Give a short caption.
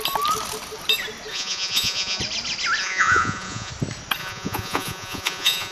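Hammer blows on rock.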